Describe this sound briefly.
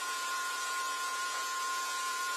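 Pressure washer spraying a jet of water onto a rug.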